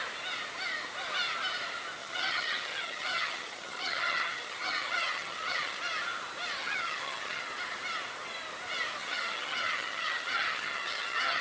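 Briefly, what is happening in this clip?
A large flock of birds calling over one another without pause: a dense chorus of short, overlapping calls, many of them sliding down in pitch.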